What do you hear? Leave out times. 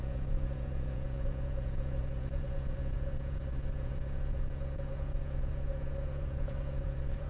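Honda CB1100EX's air-cooled inline-four engine running steadily while cruising, its note holding an even pitch with no revving up or down.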